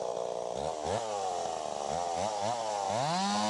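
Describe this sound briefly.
Ported Stihl 026 two-stroke chainsaw cutting through a silver maple log at high speed.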